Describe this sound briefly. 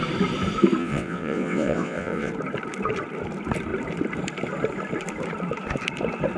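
Underwater sound of a scuba diver breathing through a regulator.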